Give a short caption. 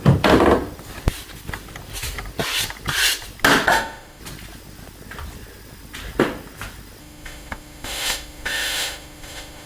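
Scattered knocks, clicks and scrapes of handling work: a wall panel, a ruler and tools being moved, laid down and picked up.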